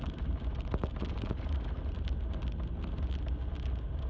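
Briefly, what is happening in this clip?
A bus's engine and road noise heard from inside the cabin.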